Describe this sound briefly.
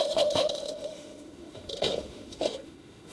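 Metal knocks and clanks from a small portable charcoal barbecue being handled while its burnt remains are cleared into a plastic garbage bag.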